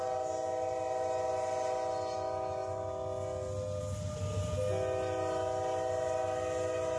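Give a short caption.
Norfolk Southern freight train passing, with a steady low rumble and wheels clicking over the rails.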